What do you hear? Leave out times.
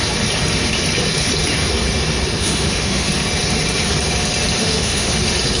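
Steady splashing of water falling through a tiered metal sculpture fountain.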